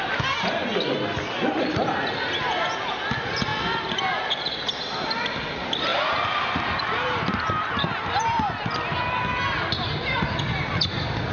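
Live basketball game sound in a large gym: many spectators' voices overlapping, with a basketball bouncing on the hardwood court.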